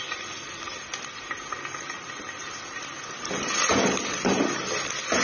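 Sliced onions frying in a little oil in a stainless steel pot, with a silicone spatula stirring and scraping them against the pot. The sound is a low hiss at first and grows louder about three and a half seconds in, when the stirring starts in earnest.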